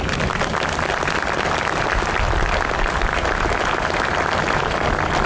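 Audience applauding: many hands clapping together, starting a moment in and holding steady.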